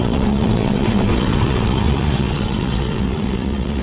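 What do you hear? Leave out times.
Steady low rumble of motor vehicles running on the road, swelling a little mid-way.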